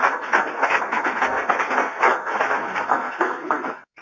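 Audience applauding, many hands clapping densely; it stops abruptly at the end, leaving a few last claps.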